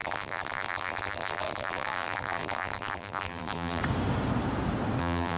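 Small crowd applauding for about three and a half seconds, thinning to a few scattered claps. A low steady rumble is left beneath.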